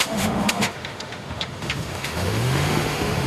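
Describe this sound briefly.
Pickup truck engine pulling onto a berm of frozen dirt and snow. Crunches and clicks come first.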